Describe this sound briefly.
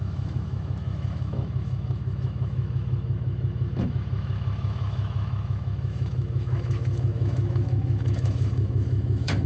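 Pickup truck engine idling with a steady low throb. A few sharp knocks stand out over it.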